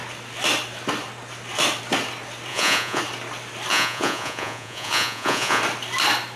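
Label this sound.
foot pump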